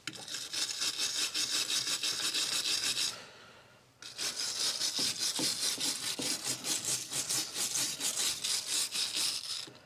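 Rapid back-and-forth hand scrubbing of loose rust and corrosion from a wheel-hub knuckle bore, about five rasping strokes a second, with two short breaks.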